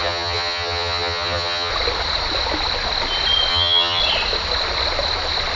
中路坑溪, 埔里鎮桃米里 - Streams and birdsong
Streams and birdsong, The sound of water streams, Cicadas cry
Puli Township, Nantou County, Taiwan, 12 June